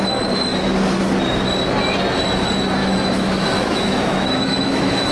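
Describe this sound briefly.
New York City Subway train cars moving along the platform, their wheels squealing steadily in a high pitch over a continuous running din with a low hum.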